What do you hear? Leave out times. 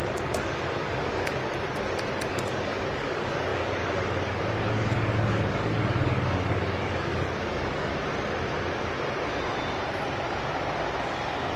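Steady room noise from a fan or air conditioner, with faint scattered clicks of laptop keys as a password is typed.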